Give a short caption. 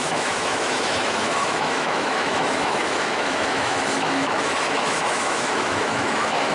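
Kintetsu Urban Liner limited express electric train running past close by.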